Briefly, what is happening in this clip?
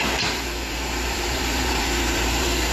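Hitachi Zaxis 110MF crawler excavator running and travelling closer on its steel tracks, a steady engine and hydraulic hum with scattered sharp clanks.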